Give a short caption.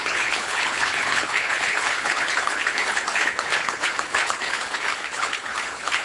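Audience applauding as an award winner comes up; the clapping swells quickly, holds.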